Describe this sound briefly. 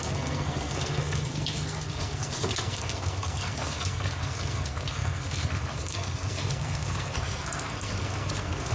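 Rainwater pouring off a roof terrace and splashing steadily, with light rain dripping and pattering in many small drops.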